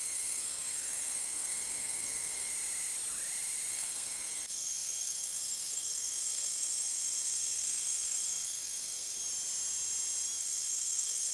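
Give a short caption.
Reciprocating saw mounted blade-up as a jigsaw, its motor running steadily with a high whine and hiss.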